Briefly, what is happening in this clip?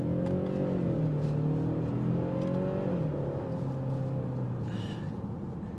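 Kia Stinger GT-Line's turbocharged four-cylinder engine revving up under hard acceleration.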